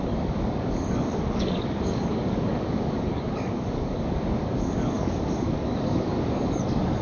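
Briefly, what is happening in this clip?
Small birds chirping now and then over a steady low rush of background noise.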